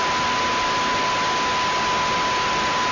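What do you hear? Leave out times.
Loud, steady static hiss with a continuous single-pitch beep tone held over it, unchanging throughout.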